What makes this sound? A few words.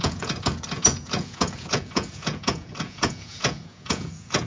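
tie rod end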